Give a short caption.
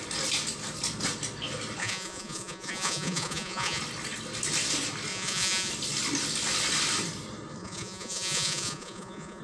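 Clothes being hand-washed in a plastic basin of soapy water: irregular sloshing, splashing and squelching as wet fabric is scrubbed and lifted.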